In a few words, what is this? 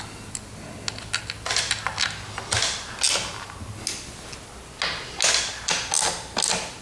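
ratchet wrench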